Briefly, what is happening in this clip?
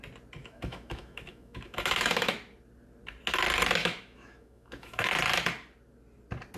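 Keys of a Rii RK100 gaming keyboard being pressed, single clicks scattered throughout.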